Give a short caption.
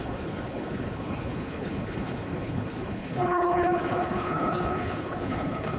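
Distant heavy industrial plant noise: a steady rumble and hiss.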